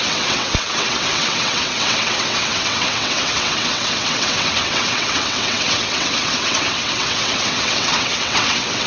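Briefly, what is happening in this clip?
Hail falling steadily: a dense pattering of many small stones striking the ground and plants.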